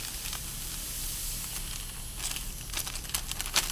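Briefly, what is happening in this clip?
Craft sand pouring from a plastic zip-top bag into a glass, with the plastic bag crinkling as it is handled.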